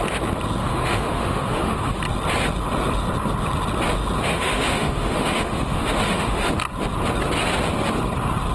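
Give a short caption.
Wind rushing over the microphone of a bike-mounted camera, mixed with the hum of a road bike's tyres on asphalt. It holds steady.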